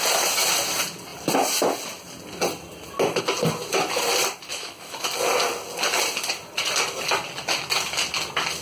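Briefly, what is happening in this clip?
Plastic packaging crinkling and rustling as zip bags of small parts and a plastic-wrapped acrylic sheet are handled, with irregular light clicks and knocks of the parts.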